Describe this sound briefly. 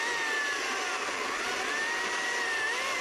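Stihl MSA 120C battery chainsaw running at full trigger and cutting wood. Its electric motor whine sags and recovers as the chain bites into the cut.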